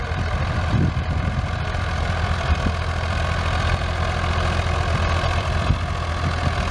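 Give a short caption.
Tractor diesel engines running steadily while pulling ploughs.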